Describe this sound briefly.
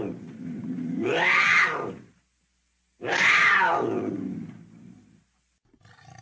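Leopard calling over and over.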